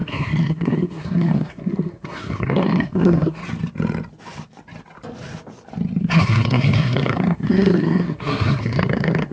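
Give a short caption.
Jaguar roaring in three long bouts of rapid, rough pulses, with short pauses between them.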